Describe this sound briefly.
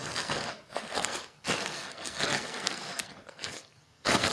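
Plastic postal mailer bag crinkling in several rustling stretches as the parcel is handled and turned over.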